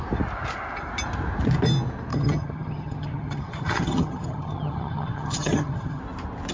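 Several sharp metallic clanks and rattles, about one and a half, three and a half and five and a half seconds in, as gear is moved about inside a plastic trailer-tongue toolbox, over a steady low rumble.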